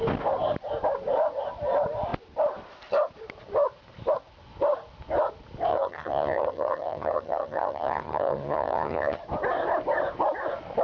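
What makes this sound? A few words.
dog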